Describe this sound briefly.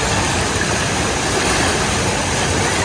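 Creek in flash flood, muddy water rushing steadily past a low footbridge.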